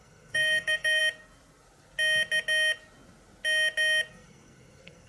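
Morserino-32 Morse trainer's sidetone beeping from its built-in speaker as Morse is keyed on its paddle. Three characters are sent: dah-dit-dah, dah-dit-dah, then dah-dah, the letters K, K and M, as steady mid-pitched beeps.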